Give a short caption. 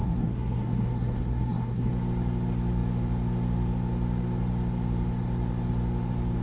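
Microwave oven running.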